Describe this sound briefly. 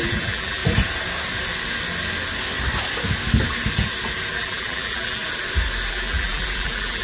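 Kitchen tap running steadily into a stainless steel sink as raw chicken wings are rinsed under it by hand, with a few light knocks.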